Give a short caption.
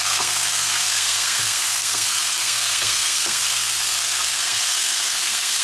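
Chicken pieces sizzling in hot oil in a wok, a steady hiss, with a few light knocks as a wooden spatula stirs them.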